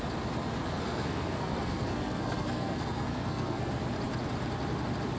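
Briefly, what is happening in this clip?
Semi truck cruising at steady highway speed, heard from inside the cab: a constant engine drone with road and wind noise and faint whines that drift slowly in pitch.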